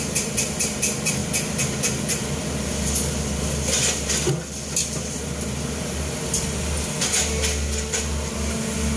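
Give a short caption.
Long-arm excavator's diesel engine running, heard from inside the cab.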